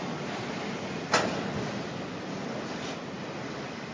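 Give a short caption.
A freight train's autorack cars rolling past at close range: steady wheel-on-rail noise.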